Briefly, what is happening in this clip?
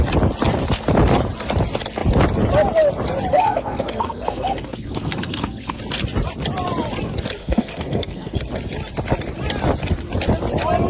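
Footsteps of a group walking on hard dirt ground, recorded close on a handheld phone, with indistinct talking among them.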